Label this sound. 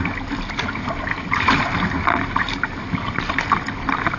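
paddle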